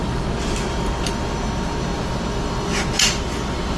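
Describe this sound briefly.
A steady fan-like hum of the room with a few faint, sharp clicks from handling a compact M4 electric airsoft rifle as it is readied to fire.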